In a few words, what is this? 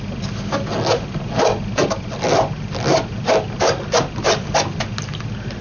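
rubber stamp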